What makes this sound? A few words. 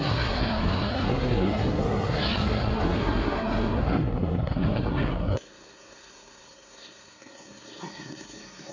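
wind noise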